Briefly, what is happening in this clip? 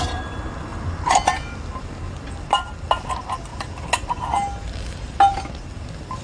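Stainless steel camp cookware clinking as it is handled: a series of sharp metallic knocks and clinks, some ringing briefly.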